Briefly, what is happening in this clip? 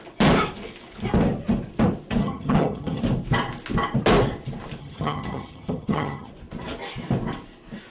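A hammer striking a wallpapered wall again and again in an uneven run of blows, some hard and some lighter, knocking holes in the wall.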